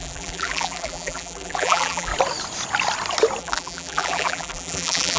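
Water sloshing and splashing as a person wades through flooded swamp grass, with irregular small splashes. The splashing grows louder near the end.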